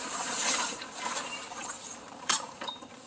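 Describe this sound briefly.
Fabric boat cover rustling and swishing in spells as it is pulled and spread over the boat, with a few sharp clacks.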